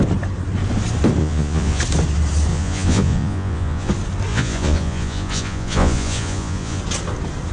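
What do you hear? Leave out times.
Rummaging in a dumpster: cardboard boxes and other junk scraping, rustling and knocking as they are lifted and shifted, with many short thumps and clatters. A steady low rumble runs underneath.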